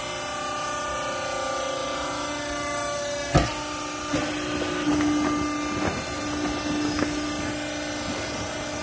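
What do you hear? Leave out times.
Hydraulic pump motor of a vertical used-clothes baler running with a steady hum and whine while the press plate drives down to compress the clothes.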